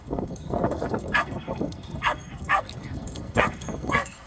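A dog barking in a run of short, high yips, several in a few seconds, each dropping in pitch.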